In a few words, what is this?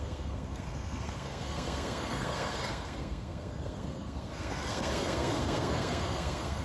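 sea waves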